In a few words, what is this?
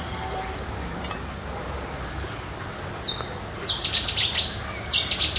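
bird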